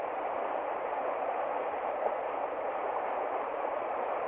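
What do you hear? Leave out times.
Shallow river rapids rushing steadily over rocks, white water churning without a break.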